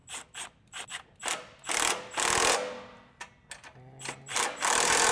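Hand ratchet tightening the nuts of an exhaust clamp: a string of separate clicks, then two longer spells of fast, dense ratcheting, about one and a half seconds in and again near the end.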